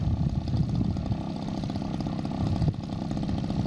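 Zenoah G62 single-cylinder two-stroke petrol engine of a large model biplane running steadily at idle, its fast even firing pulses unbroken.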